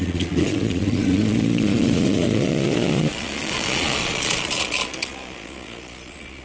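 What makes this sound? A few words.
engine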